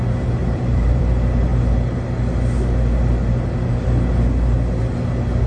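A steady low rumble and hum of room noise, with no distinct events.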